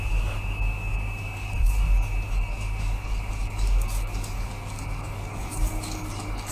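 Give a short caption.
Steady high-pitched electrical whine and low hum from an electric cooktop heating a pot of water.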